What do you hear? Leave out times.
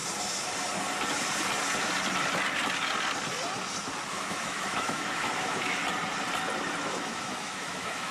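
Passenger coaches of a steam-hauled train rolling past close by, a steady rushing rumble with the wheels clicking over the rail joints.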